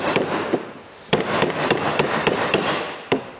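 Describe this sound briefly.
Hammer taps driving an oil seal into its press-fit bore in a cast-iron idler-pulley tensioner arm.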